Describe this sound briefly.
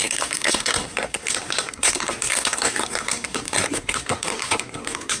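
Foil trading-card booster pack crinkling and tearing as it is pulled open by hand, a dense run of irregular crackles.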